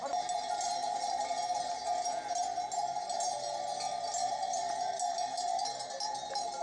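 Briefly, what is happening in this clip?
Many bells worn by a grazing flock of sheep, clanking and jingling continuously and unevenly as the animals move and feed.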